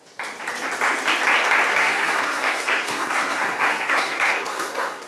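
Audience applauding. It starts suddenly about half a second in and fades out near the end.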